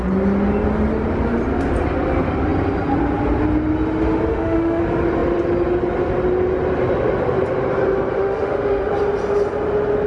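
Traction motors of a Russian-built 81-series metro car (intermediate car type 81-573.1) whining steadily higher in pitch as the train picks up speed, levelling off near the end, over the steady rumble of wheels on the track.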